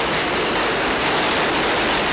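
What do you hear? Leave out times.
R160 subway train pulling out of the station.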